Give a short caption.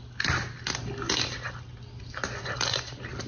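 Serval biting and chewing a raw quail held in a hand.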